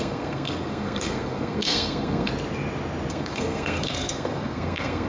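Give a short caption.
A spoon clinking and scraping against dessert dishes and a glass jar.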